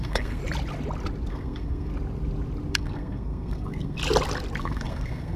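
Bay water lapping and sloshing against shoreline rocks under a steady low rumble, with a short splash about four and a half seconds in as a released fish swims off from the hand.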